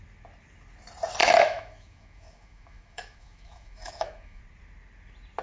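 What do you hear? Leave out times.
Lotus Biscoff cookies poured from a metal scoop into a plastic food-processor bowl.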